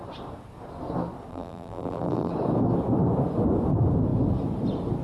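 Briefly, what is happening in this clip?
Rolling thunder.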